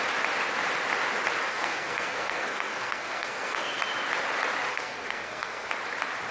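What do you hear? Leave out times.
Sustained applause from a large crowd in a big hall.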